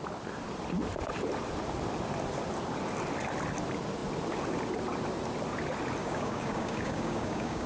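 Steady rush of water pouring over a river spillway, with a few short knocks about half a second in.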